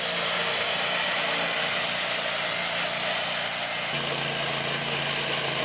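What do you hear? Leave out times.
Simplicity garden tractor's engine running steadily under load as it drives a rear-mounted rotary tiller through the soil.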